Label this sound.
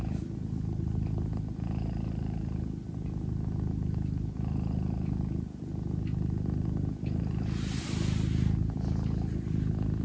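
cat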